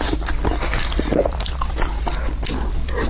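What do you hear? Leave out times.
Close-miked eating sounds: chewing and wet mouth smacks on a mouthful of curry rice, with a wooden spoon scraping and scooping in the pan.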